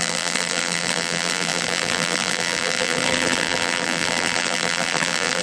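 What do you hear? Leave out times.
Home-built line-boring rig running steadily: an electric motor turns a boring bar that takes rough cuts through the weld-built-up bore of a cast-iron windmill gear housing.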